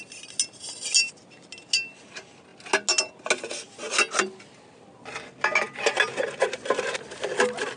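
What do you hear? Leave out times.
Steel parts of a homemade ammo-can stove clinking and knocking together as they are handled and fitted into the can: a series of separate sharp knocks and rattles.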